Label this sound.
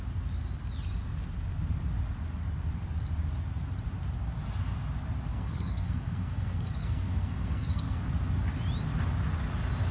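bird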